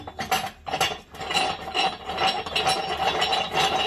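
Steel hold-down and tightening bar being fitted and spun down the center post of a manual tire changer. A few sharp metal clanks in the first second, then a continuous metallic rattling and scraping with a faint ringing as the bar is turned down toward hand tight.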